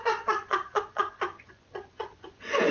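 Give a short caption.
A woman giggling in a quick run of short laughs.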